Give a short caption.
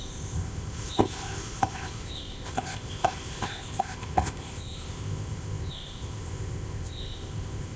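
Kitchen knife slicing mushrooms on a wooden cutting board: a run of sharp knife taps on the board, about seven strokes.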